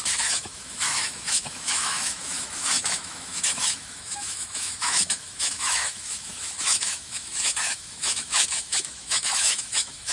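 A jet of water hissing and splattering while dogs bite and snap at the stream, in irregular bursts several times a second.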